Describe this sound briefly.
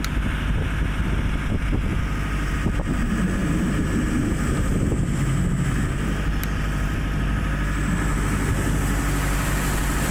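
Boat's Deutz diesel engine running steadily.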